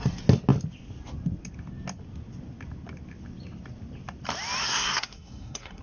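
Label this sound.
cordless drill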